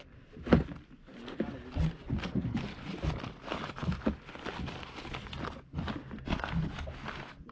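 Paper wrapping of a rice lunch packet being unfolded and pulled open by hand: irregular crinkling and rustling of paper.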